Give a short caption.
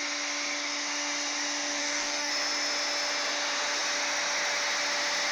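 CNC router's wood-router spindle running at speed while its ball-nose bit carves softwood on a finishing pass: a steady motor whine over a constant cutting hiss, with only small swells in loudness.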